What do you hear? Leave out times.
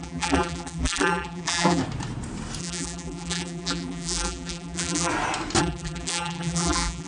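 Irregular clicks, taps and scrapes of hands and a screwdriver on an HP LaserJet P1102 printer's plastic and metal housing while it is being taken apart.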